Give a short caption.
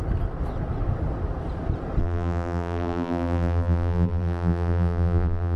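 Wind buffeting the microphone over road noise.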